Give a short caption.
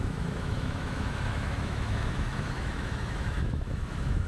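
Wind rushing over a handlebar camera's microphone on a moving bicycle, mixed with the engines of motorbikes and cars in the surrounding road traffic.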